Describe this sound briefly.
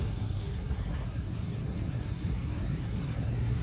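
Steady city street traffic, a continuous rumble of passing engines.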